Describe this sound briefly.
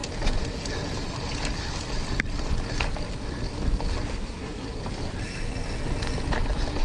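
Mountain bike riding a dirt singletrack, heard from a handlebar-mounted camera: steady wind noise on the microphone over tyres rolling on dirt, with scattered small knocks and rattles from the bike.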